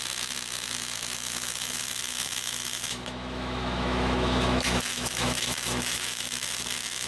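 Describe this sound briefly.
Electric arc welding on sheet steel.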